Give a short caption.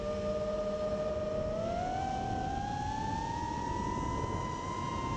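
FPV racing quadcopter's brushless motors whining with the throttle.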